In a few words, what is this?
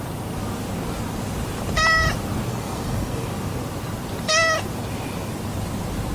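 cat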